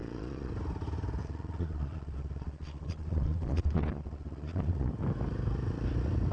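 Motorcycle engine running while the bike is ridden over a rough off-road track, with a few sharp knocks around the middle. The engine gets louder from about halfway through.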